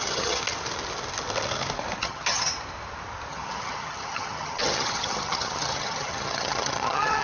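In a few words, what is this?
skateboard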